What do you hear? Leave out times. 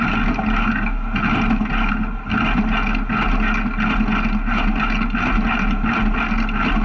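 Hesston 4590 small square baler running under load, its mechanism clattering in a steady, regular rhythm over a constant mechanical drone.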